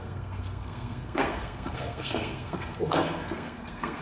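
Footsteps going down a stairwell, with two heavier steps or thumps about 1.2 and 2.9 seconds in.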